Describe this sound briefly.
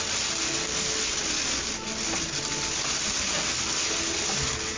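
Thin plastic carrier bag rustling and crinkling as it is handled and opened.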